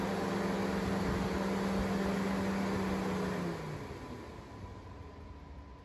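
Twin brushless electric radiator cooling fans from a 2014-and-newer GM pickup, PWM-controlled, running with a steady rush of air and a hum. About three and a half seconds in they are switched off: the hum drops away and the air noise fades as the blades spin down.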